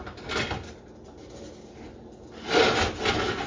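A spoon scraping across the bottom of a cast iron skillet as thick sausage gravy is stirred: a faint scrape about half a second in and a louder, longer one near the end.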